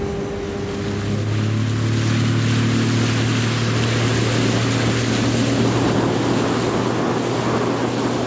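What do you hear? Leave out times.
A steady mechanical hum.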